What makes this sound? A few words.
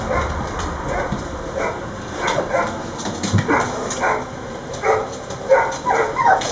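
puppy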